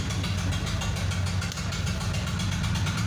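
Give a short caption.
Petter single-cylinder diesel engine running steadily while driving a belted generator to make electricity.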